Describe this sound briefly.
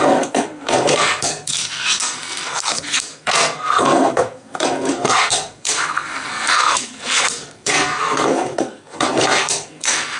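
Fingerboard being ridden on a wooden ramp setup: wheels rolling over the wood, broken by frequent sharp clacks of the deck popping, landing and hitting the ramps.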